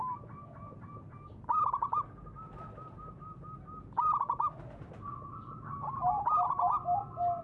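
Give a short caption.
Zebra dove (perkutut) cooing.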